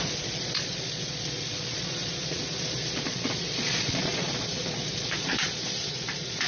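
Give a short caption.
Food sizzling steadily on a gas grill: chicken and pepper skewers and portobello mushroom caps with butter melting in them.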